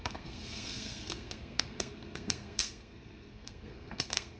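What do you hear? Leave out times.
Poblano peppers charring directly on a gas burner flame: irregular sharp crackles and pops from the blistering skins, over a steady low burner rush.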